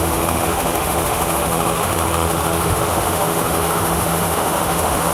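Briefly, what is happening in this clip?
Helicopter engine and rotor noise heard from aboard, a steady drone.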